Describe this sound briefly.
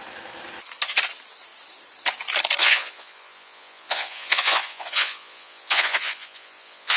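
Insects trilling steadily, a high continuous outdoor chorus.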